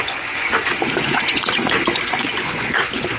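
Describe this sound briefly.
Water sloshing and splashing in a plastic basin as a hand stirs and rinses diced cubes of food, with scattered small clicks and splashes.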